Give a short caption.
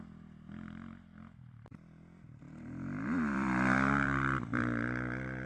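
Sherco SEF-R 450 single-cylinder four-stroke enduro engine through a full Akrapovič exhaust with the dB killer removed, revving hard in short bursts under acceleration.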